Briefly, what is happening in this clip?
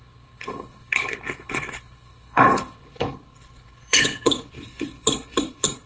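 Kitchen utensils clinking and tapping against bowls and dishes.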